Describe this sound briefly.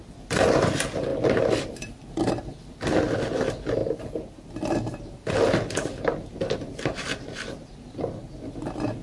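Small white cà pháo eggplants being dropped and pressed by hand into a glass jar, packed tight for pickling.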